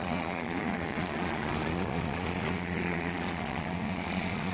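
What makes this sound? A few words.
road traffic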